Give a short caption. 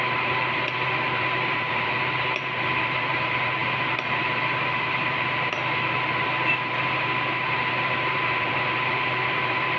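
A steady loud hiss with a constant high whine running through it, masking almost everything else.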